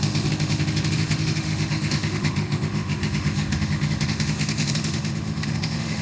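Small utility vehicle's engine idling steadily with a fast, even beat, coming in abruptly a moment after the start.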